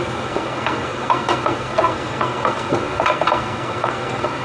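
Wooden spoon scraping and tapping chopped onion out into a stainless steel pan: a run of short, irregular clicks and knocks. A steady oven-fan hum runs underneath.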